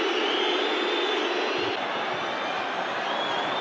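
Football stadium crowd, a steady roar from the stands.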